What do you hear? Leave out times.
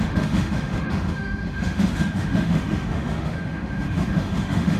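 Freight train cars rolling past, their wheels clattering over the rail joints in a loud, steady rumble.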